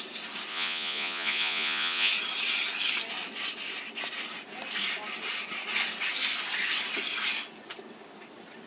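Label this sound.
water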